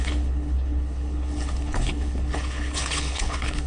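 A printed paper booklet being handled: light rustling and a few soft taps, with one sharper knock about two seconds in, over a steady low hum.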